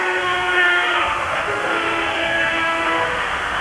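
Two-stroke 500cc Grand Prix racing motorcycle engines running at high revs on the circuit, a steady, buzzing engine note that shifts a little in pitch.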